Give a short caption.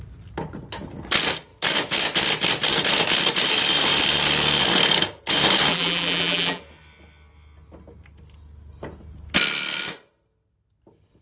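Cordless impact driver tightening a mower blade bolt onto a deck spindle.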